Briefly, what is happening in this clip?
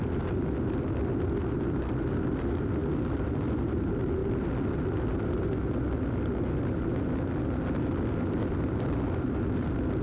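Motorcycle riding at a steady cruising speed: a loud, unchanging rush of wind buffeting the action camera's microphone, with the engine running beneath it and no revving or gear changes.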